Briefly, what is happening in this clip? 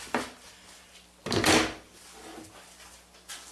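Wood pieces and tools handled on a plywood workbench.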